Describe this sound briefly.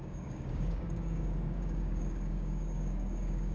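Scania K360IB bus's DC13 inline-six diesel running under way. Its engine note steps up and down several times as the Opticruise automated gearbox shifts.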